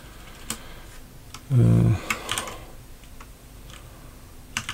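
A few scattered keystrokes on a computer keyboard, typing in a file name, with a short hum from a voice about two seconds in.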